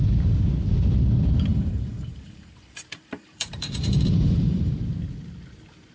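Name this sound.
bottle opener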